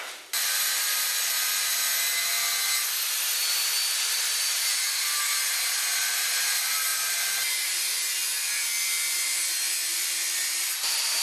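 Corded angle grinder running continuously as it cuts stainless steel, a steady loud grinding with a high motor whine that shifts pitch a few times as the load changes. A brief loud sound comes just before the grinding starts.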